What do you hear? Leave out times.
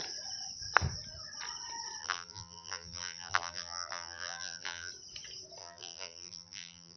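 Steady high-pitched chorus of crickets.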